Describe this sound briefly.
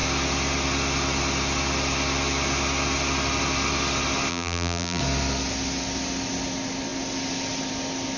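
CNC machining centre shoulder-milling hardened 1.2343 tool steel (43–46 HRC) with a Ø50-class indexable shoulder end mill at 830 rpm, cut dry with an air blast: a steady, loud cutting and spindle noise with a low hum.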